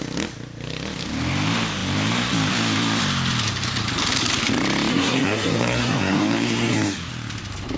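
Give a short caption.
Husqvarna FE 450 enduro bike's 450 cc single-cylinder four-stroke engine being ridden hard off-road, its note rising and falling as the throttle opens and closes and the rider shifts.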